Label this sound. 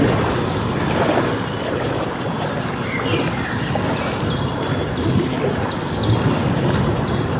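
songbird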